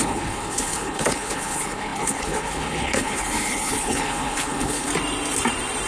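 Packing tape on a cardboard box being slit and the cardboard flaps pulled open: scattered sharp snaps and rustles, the sharpest about two and a half seconds in, over steady background noise.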